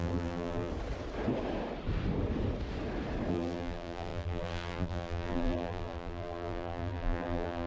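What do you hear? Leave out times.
Wind buffeting the microphone of a camera carried by a snowboarder riding down the slope, a heavy continuous rush with uneven swells, over the scrape of the board's edges on hard, icy snow.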